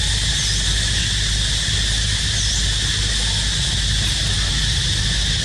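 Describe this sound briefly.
Steady high drone of insects.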